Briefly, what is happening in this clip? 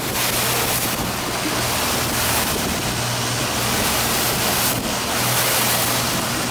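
Yamaha 200 outboard motor running at a steady, even pitch as the boat trolls, under the wash of its churning wake and wind buffeting the microphone.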